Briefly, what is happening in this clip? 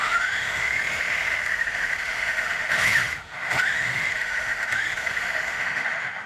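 Brushless electric motor and gear drivetrain of a 1/16-scale four-wheel-drive mini rally RC car, heard from on board: a high whine that rises and falls in pitch with the throttle.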